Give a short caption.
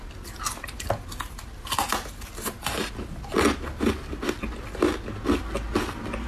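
Ice coated in matcha powder being bitten and chewed.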